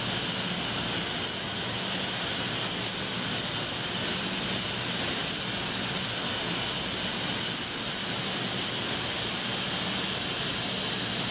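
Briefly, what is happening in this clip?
Steady, loud machine whir with a high whine and a low hum from a powered-up Okuma & Howa 2SP-25HG CNC twin spindle vertical lathe, with no change in pitch or level.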